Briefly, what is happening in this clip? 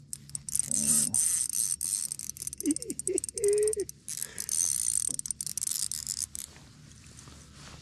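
Spinning reel working against a hooked fish on a bent rod.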